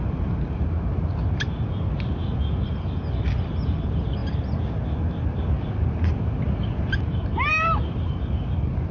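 A cat meows once, a short rising-and-falling call near the end, over a steady low background hum, with a few faint clicks earlier.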